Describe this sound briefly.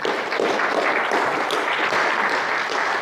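Audience applauding.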